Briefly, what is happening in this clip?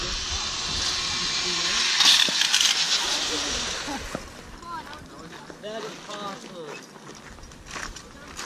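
Wind rushing and buffeting against the microphone, with faint voices of people talking in the background.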